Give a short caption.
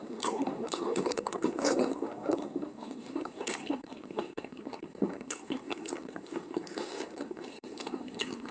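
A person chewing and biting chicken curry and roti eaten by hand, with frequent sharp wet mouth clicks and crunches.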